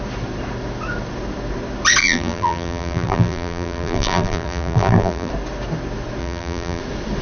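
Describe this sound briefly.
A miniature pinscher scrabbling after a ball stuck under a sofa.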